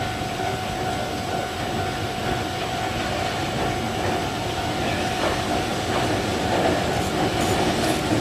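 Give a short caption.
A train hauled by two coupled Deki electric locomotives pulling away along the track. The wheels give a steady running rumble on the rails, with occasional sharp clicks as they cross rail joints and points.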